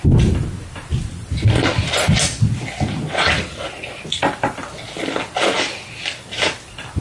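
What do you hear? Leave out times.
Biting and chewing corn on the cob close to the microphone: irregular mouth clicks and kernel crunches.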